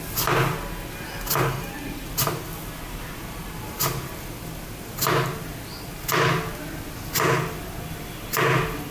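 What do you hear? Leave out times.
Chef's knife slicing peeled ash gourd into thin strips and striking a plastic cutting board.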